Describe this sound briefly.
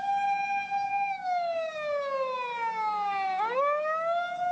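Wail siren of a Japanese fire-department van.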